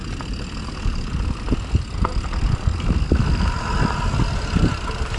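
Mountain bike rolling down a dirt trail: a steady low rumble with scattered knocks and rattles as the bike goes over bumps.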